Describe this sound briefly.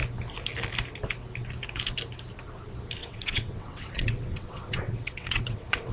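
Plastic parts of a Transformers Ironhide toy clicking and ticking as they are handled, folded and snapped into place during its transformation: a quick, irregular run of small clicks throughout.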